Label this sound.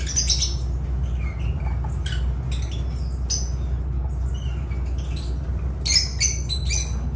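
lovebird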